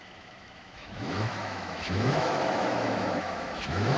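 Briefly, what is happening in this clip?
Mercedes-Benz CLS 400's 3.0-litre twin-turbo V6 idling.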